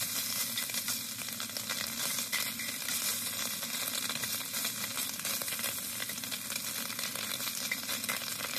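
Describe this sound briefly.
Slices of Spam sizzling and crackling steadily in a nonstick frying pan, with occasional sharp clicks as wooden chopsticks turn them over.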